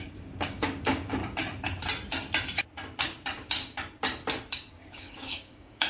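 Metal ladle pounding boiled raw banana pieces against the bottom of a pressure cooker to mash them: quick metallic knocks, about three a second, with a softer scraping stretch near the end and one last knock.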